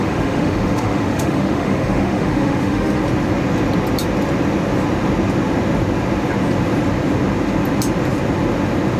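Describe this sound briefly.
Steady cabin noise inside an Airbus A320 airliner on descent: engine and airflow noise, even and unbroken, with a few faint high ticks.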